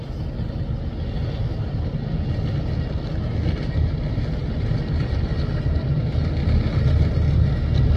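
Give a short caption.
Steady low rumble of vehicles driving on a snow-packed highway.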